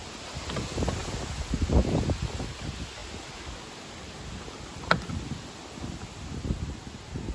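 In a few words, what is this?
wind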